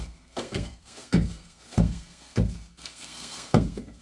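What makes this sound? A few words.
digging tool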